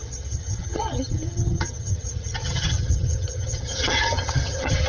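A cricket chirping in an even pulse, about three to four chirps a second. Under it run a steady hum, a brief gliding sound about a second in, and a few light knocks.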